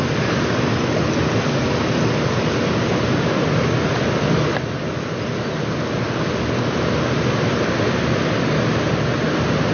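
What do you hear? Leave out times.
Steady low drone of a passing Great Lakes bulk freighter's engines, mixed with wind noise on the microphone.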